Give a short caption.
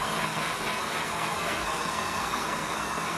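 Hot-air rework tool blowing steadily onto a laptop motherboard, an even rushing hiss that does not change, while the RAM power-supply chip is heated for soldering.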